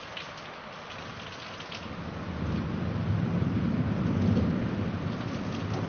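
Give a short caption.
Steady heavy rain with a long roll of thunder.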